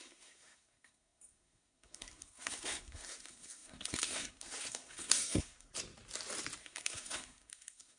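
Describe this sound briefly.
Fluffy slime with foam beads being squeezed, pressed and stretched by hand, giving sticky crackles and sharp popping clicks.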